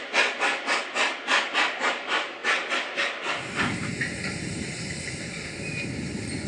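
Steam locomotive exhaust chuffing in a quick, even rhythm of about four to five beats a second as a small tank engine hauls hopper wagons. About three and a half seconds in it cuts to a quieter, steady rumble with hiss from a more distant train.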